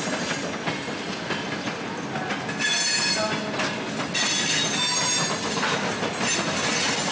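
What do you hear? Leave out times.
Passenger coaches of a locomotive-hauled train rolling past on station tracks, their steel wheels squealing against the rails.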